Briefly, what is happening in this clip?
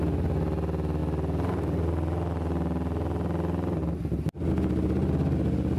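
Sport motorcycle engine running steadily as the bike is ridden.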